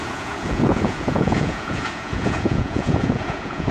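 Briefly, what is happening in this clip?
Diesel-hauled express passenger train passing at speed.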